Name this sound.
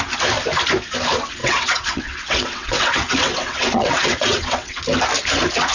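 water splashing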